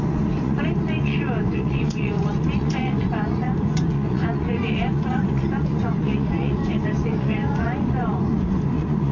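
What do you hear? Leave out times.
Steady low drone of a Boeing 737-800's cabin, its CFM56 engines running at taxi power as the jet taxis after landing, with a cabin crew announcement over the PA system.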